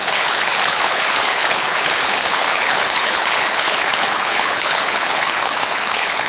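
Audience applauding, a steady dense clatter of many hands clapping that holds at an even level throughout.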